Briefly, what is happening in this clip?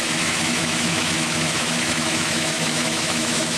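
A steady machine drone: a low hum with a dense hiss over it, running evenly without a break.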